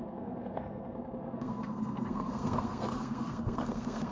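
A boat's outboard motor running steadily at an even pitch, with a few light knocks of handling on the boat.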